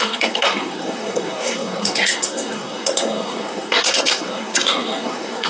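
Typing on a computer keyboard: irregular key clicks in small clusters as a word of about eleven letters is entered.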